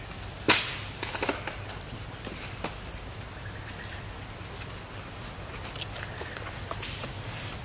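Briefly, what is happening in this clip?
An insect chirping in a steady, evenly pulsed high trill, with a few sharp clicks and snaps scattered over it.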